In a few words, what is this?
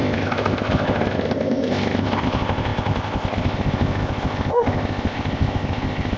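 motorcycle engine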